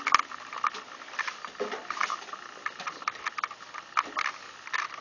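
Irregular clicks and scuffs from footsteps on a freight car's steel step and the track ballast beside it, mixed with handling noise on the hand-held camera.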